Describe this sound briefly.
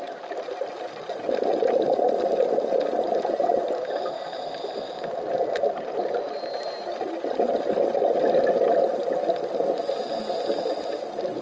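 Scuba diver breathing through a regulator underwater.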